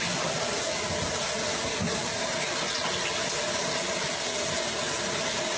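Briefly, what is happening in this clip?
Kitchen sink tap running steadily while hands are washed under it.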